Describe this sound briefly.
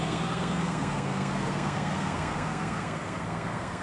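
Road traffic passing.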